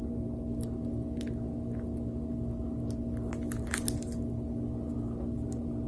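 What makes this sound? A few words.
card holders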